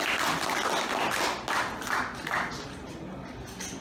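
Audience applauding, the clapping thinning out and dying away after about two and a half seconds.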